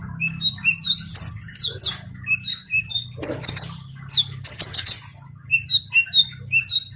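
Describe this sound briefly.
A male kolibri ninja (a sunbird) singing in a cage: rapid high-pitched chirps and short twittering trills in clusters, one after another, mixed with sharp clicks.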